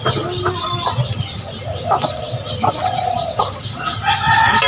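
Chickens clucking, with short calls scattered throughout and one louder, longer call near the end.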